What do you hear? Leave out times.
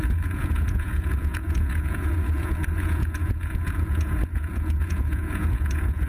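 Steady, loud rumble of wind buffeting and road vibration, picked up by a GoPro Hero 2 in its case on a bicycle's seat post while riding on asphalt, with faint scattered ticks.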